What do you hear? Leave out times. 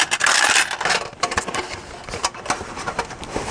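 A coin being taken out of a toy coin bank and handled.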